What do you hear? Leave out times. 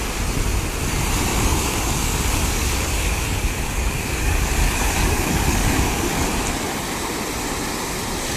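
Ocean surf breaking and washing up a sandy beach: a continuous rushing of water that swells louder as waves come in and eases between them.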